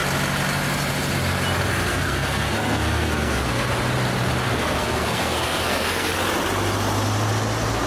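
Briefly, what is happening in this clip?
Cars and a van driving past one after another, the engine and tyre noise swelling as each one goes by.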